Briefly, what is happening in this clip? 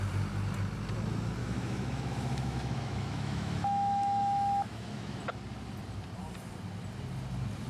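Steady low hum of an idling vehicle engine.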